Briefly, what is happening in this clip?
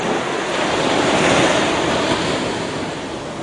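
Small Gulf of Mexico surf breaking and washing up a sandy beach.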